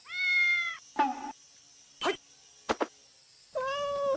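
Domestic cat meowing twice: a drawn-out meow near the start and a lower one near the end, with two short sharp taps between them.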